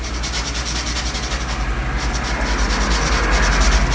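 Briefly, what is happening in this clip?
Black felt-tip marker rubbing quickly back and forth on paper, faint, as a small circle is coloured in solid.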